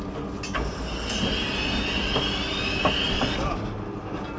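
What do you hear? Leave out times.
Tow truck reversing.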